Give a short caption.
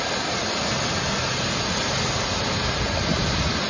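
A street sweeper truck runs as it sweeps along the curb: its engine and spinning brushes make a steady noise. Cars pass on the road at times.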